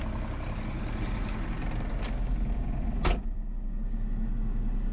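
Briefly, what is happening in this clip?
John Deere 35G mini excavator's diesel engine running steadily.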